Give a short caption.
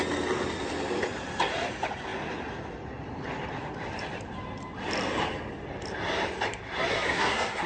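Team Corally Kagama RC monster truck running on a 4S battery: its electric motor and drivetrain whine together with tyre noise on asphalt, surging and fading in repeated bursts as the throttle is worked, loudest as it passes near.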